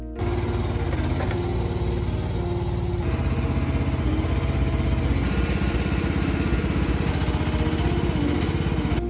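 Mini excavator's engine running steadily as its bucket digs a root ball out from between deck joists. It starts abruptly about half a second in and drops away near the end.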